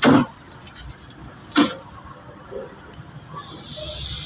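Cricket trilling faintly and steadily on one high note. There is a short loud thump about a third of a second in and a smaller click just under two seconds in.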